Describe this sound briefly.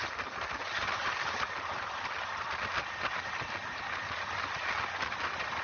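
Steady rush of an LHB passenger coach running at about 130 km/h, heard from its open doorway: wheels running on the rails, rushing air and the coach rattling, with faint clicks scattered through it.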